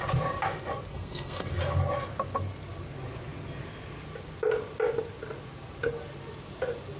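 Wooden spatula knocking and scraping against a metal pan holding a little heating oil: scattered light knocks, the two loudest close together a little past halfway.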